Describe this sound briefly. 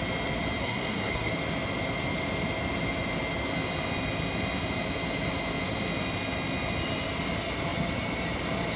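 Honda Insight (third-generation i-MMD) hybrid drivetrain heard from inside the engine bay while cruising steadily in Hybrid Drive mode: the engine runs to drive the generator, under steady high-pitched electric whines from the motor and inverter.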